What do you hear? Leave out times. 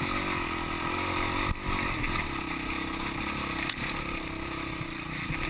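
Dirt bike engine running under steady throttle on a continuous uphill trail climb, its pitch wavering slightly.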